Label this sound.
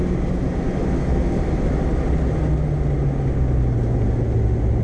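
car engine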